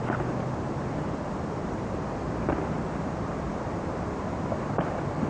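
Padded blows landing in a kickboxing bout, a few short sharp slaps over a steady hiss. Two come in quick succession at the start, one about two and a half seconds in, and the loudest about five seconds in.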